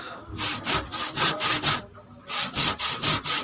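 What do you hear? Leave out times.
Handsaw cutting through a wooden plank in quick back-and-forth strokes.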